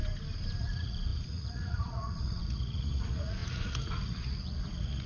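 Insects trilling steadily in several high tones, with short repeated animal calls lower down and a low rumble underneath.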